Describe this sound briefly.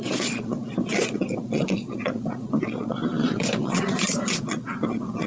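Shipping package being handled before opening: scattered crinkles, rustles and light knocks of packaging.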